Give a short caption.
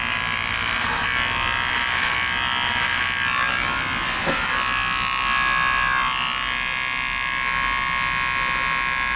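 Cordless electric hair clipper buzzing steadily as it shaves a head down to the scalp, with a few light clicks.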